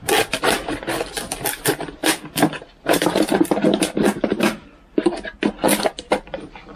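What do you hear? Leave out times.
Hoof-trimming nippers snipping through a plastic gallon milk jug: rapid runs of sharp cuts and plastic crackles, in several bursts with short pauses between.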